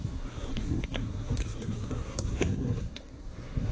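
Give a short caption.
Wind rushing over an action camera's microphone as a Specialized Crave SL single-speed mountain bike rides fast down dirt singletrack. The knobby tyres rumble over the ground, with frequent small clicks and rattles from the bike as it runs over roots and rocks.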